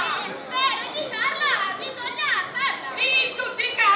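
Several shrill, high-pitched voices crying out in quick squeals with steep falls and rises in pitch, too exaggerated to make out as words.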